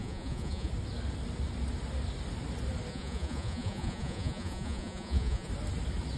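Steady ambient noise: an even hiss over a strong low rumble.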